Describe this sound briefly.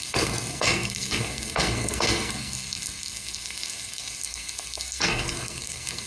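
Wooden spoon stirring sugar-coated fried yam pieces in a hot wok, knocking against the metal, over a faint sizzle of hot oil.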